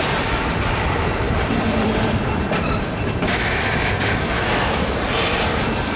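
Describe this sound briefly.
Loaded double-stack intermodal well cars rolling past, a steady rolling noise with irregular wheel clicks and clatter.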